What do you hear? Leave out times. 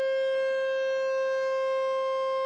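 American Signal T-121 electromechanical outdoor warning siren sounding a loud, steady tone.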